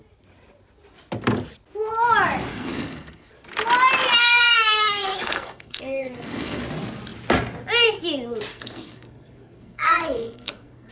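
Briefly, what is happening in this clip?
Dry O-shaped cereal poured from its box into two plastic bowls.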